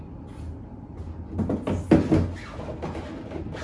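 Filter being fitted into a Samsung AX60R5080WD air purifier's plastic housing: a few short plastic knocks and rubbing, loudest about two seconds in.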